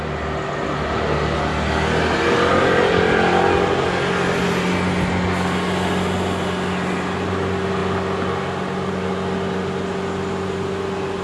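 Steady low mechanical hum with hiss, swelling a little between about one and a half and four and a half seconds in.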